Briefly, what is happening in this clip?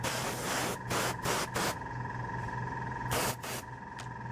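A 0.2 mm dual-action gravity-feed airbrush spraying paint in on-and-off bursts of hiss.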